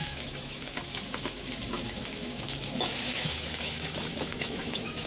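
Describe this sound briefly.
Sliced onions sizzling as they fry in hot oil in a steel kadhai, with a metal spatula scraping and clinking against the pan as they are stirred.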